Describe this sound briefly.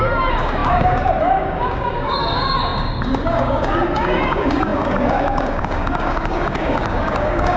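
A basketball bouncing repeatedly on a hardwood gym floor during play, with short high squeaks of sneakers on the floor and players' voices.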